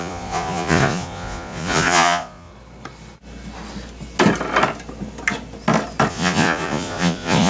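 Aluminium soda cans being pushed into the wire can-dispenser rack on a compact refrigerator's door, knocking and clinking against the rack and each other. A string of sharp knocks, with a brief lull about two seconds in.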